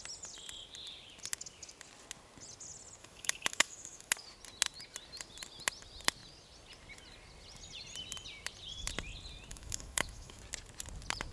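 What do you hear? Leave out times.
Wood fire crackling and popping, with sharp irregular cracks throughout, while songbirds chirp and sing in the background.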